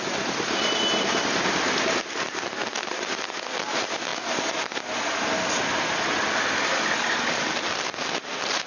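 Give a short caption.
Heavy rain falling steadily, a dense even hiss that drops out briefly a few times.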